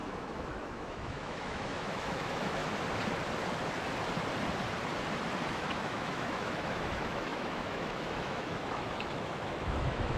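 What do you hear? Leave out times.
Steady rush of flowing river water.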